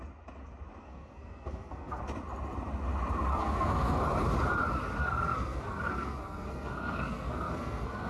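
Electric multiple unit train, a Great Northern Class 387, approaching and running past at speed: a rumble of wheels on rail that builds to its loudest about four to five seconds in, with a wavering high whine over it.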